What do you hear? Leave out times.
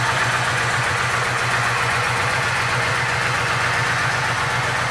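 Kawasaki Vulcan 1600 Nomad V-twin engine idling steadily after being started.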